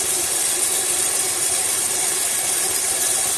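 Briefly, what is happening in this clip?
Horizontal band sawmill running, its electric drive and band blade making a steady whine and hiss while sawing a log into planks.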